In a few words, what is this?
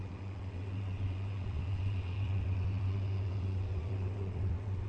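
floatplane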